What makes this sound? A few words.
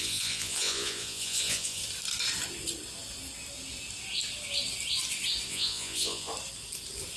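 screwdriver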